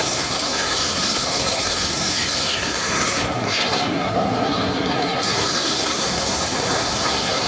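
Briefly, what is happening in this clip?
Homemade circular saw bench ripping dry acacia wood: the blade and its drive run steadily with a high hiss of cutting.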